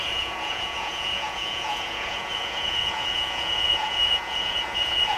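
End mill on a milling machine cutting the bottom seat of the handle bore in a stainless steel hammer head, giving a steady high-pitched squeal that pulses slightly. The squeal cuts off suddenly near the end.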